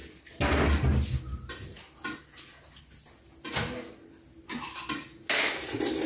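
A sudden heavy thump about half a second in, then softer knocks and a short rush of noise near the end: knocking and handling sounds at a table during a meal.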